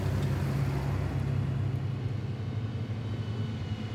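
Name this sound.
car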